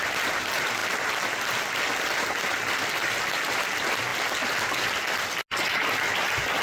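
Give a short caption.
Theatre audience applauding steadily, a dense mass of many people clapping.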